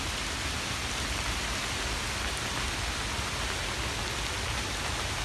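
Rain falling steadily: an even hiss with a low rumble underneath.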